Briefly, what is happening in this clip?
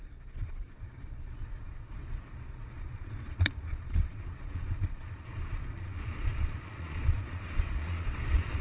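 Mountain bike descending a dirt forest trail: a steady low rumble of the tyres and wind on the helmet camera's microphone, with sharp knocks and rattles of the bike over rocks and roots now and then.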